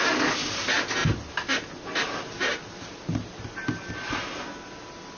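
Rustling and handling noises as hands and clothing shift against a desk and chair, with a sharp thump about a second in and a few softer knocks a couple of seconds later. It then settles to quiet room tone with a faint thin steady tone.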